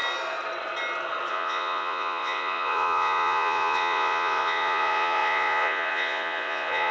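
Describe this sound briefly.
Model freight train running on its track: its sound system blows the horn in two long blasts and one short one over a steady running rumble, and the wheels click rhythmically over the rail joints as the cars roll past.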